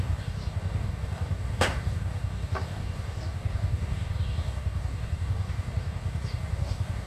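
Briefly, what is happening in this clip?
Outdoor ambience.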